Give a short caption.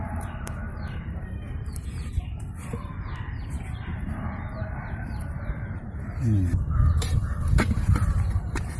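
Crows cawing again and again in the background.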